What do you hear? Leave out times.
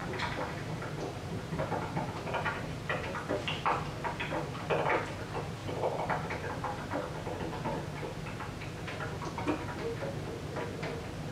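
Bass clarinet played with extended technique: a scattered run of short clicks and pops instead of sustained notes.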